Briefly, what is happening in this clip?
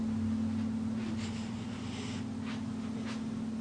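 A steady low hum.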